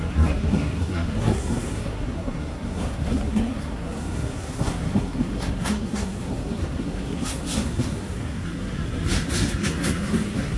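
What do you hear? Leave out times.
Long freight train of container and tank-container wagons rolling slowly past with a steady low rumble.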